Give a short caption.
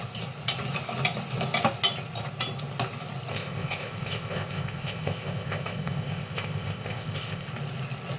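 Banana turon sizzling as they deep-fry in oil in a stainless steel saucepan, with a metal fork clinking and scraping against the pan many times as the rolls are turned. A low steady hum runs underneath.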